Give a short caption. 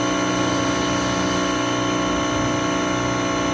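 Pressure washer running steadily, its motor and pump humming with a regular low pulse, while the water jet sprays onto the car's bodywork.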